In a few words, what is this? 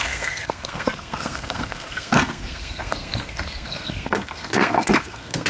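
cleaver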